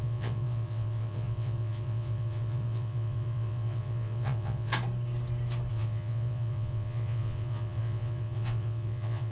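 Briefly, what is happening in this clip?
A screwdriver clicking and scraping against screws and the sheet-steel frame of a desktop computer case.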